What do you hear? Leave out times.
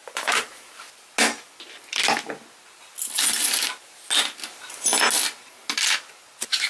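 Hard 3D-printed plastic clicking, scraping and cracking as a printed kalimba body is handled and a hand tool works inside its sound hole, in many short irregular bursts.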